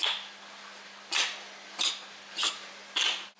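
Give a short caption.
Harsh scraping and clattering from a 5-tonne hydraulic bottle jack being handled and worked apart.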